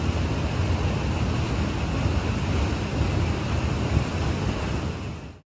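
Forest stream rushing over rocks, a steady water noise that fades out and cuts off just before the end.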